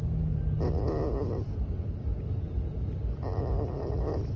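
A young puppy whimpering in drawn-out, wavering cries, three times about two and a half seconds apart, over a steady low rumble.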